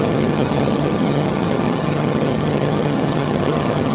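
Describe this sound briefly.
Helicopter in flight heard from inside the cabin: loud, steady engine and rotor noise with a thin steady whine running through it.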